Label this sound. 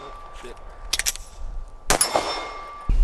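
pistol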